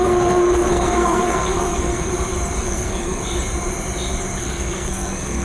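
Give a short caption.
Crickets chirring steadily throughout.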